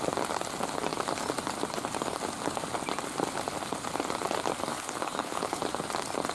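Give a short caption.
Steady rain falling.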